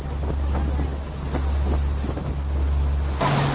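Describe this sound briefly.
Sightseeing boat's engine running with a low, steady drone, water rushing past the hull, and wind buffeting the microphone.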